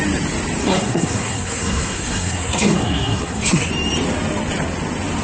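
Steady street noise with a few sharp plastic clacks from handling containers at a street food stall, as a cooler lid is flipped open; the loudest clack comes about two and a half seconds in.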